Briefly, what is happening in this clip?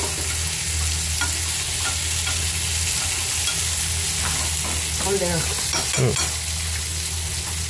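Snap peas sizzling steadily in a hot frying pan while being stirred with cooking chopsticks. A few sharp clicks of the chopsticks against the pan.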